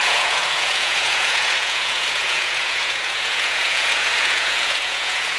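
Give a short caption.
H0 model train coaches rolling along the track, a steady hiss of wheels on rail that eases off slightly as the last coach moves away.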